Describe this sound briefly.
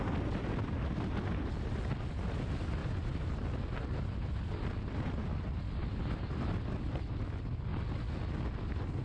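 Royal Enfield Thunderbird 350X's single-cylinder engine running on the move, mostly buried under heavy wind buffeting on the microphone. A steady hum rises above the wind a few times.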